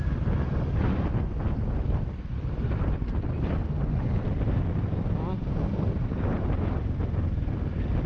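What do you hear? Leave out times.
Motorcycle engine running under way.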